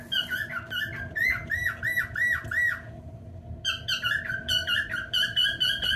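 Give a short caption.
Cockatiel singing.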